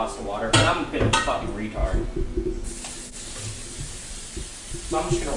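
A kitchen tap is turned on about two and a half seconds in, and water runs steadily onto pasta held in a colander under the faucet to rinse it.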